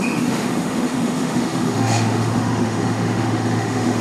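f'real self-serve milkshake blending machine running mid-blend with a steady mechanical hum; a low steady tone joins about two seconds in.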